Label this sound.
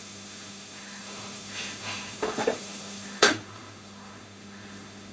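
pan lid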